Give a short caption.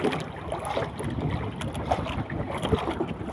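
Wind and choppy sea water around a small outrigger boat, with wind buffeting the microphone in irregular gusts.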